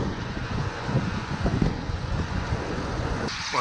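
Wind buffeting the microphone of a camera on a moving road bike: a low, uneven rumble with no engine or voice in it.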